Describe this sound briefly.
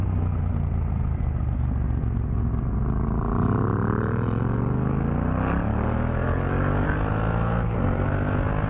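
A 2016 Yamaha MT-07's parallel-twin engine through an Akrapovic 2-into-1 carbon exhaust, heard from the rider's seat while cruising.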